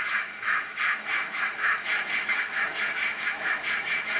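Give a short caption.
Recorded GWR 57xx pannier tank steam exhaust beats played by a model locomotive's ESU LokSound V4 sound decoder.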